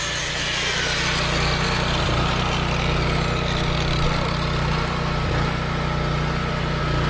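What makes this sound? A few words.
angle grinder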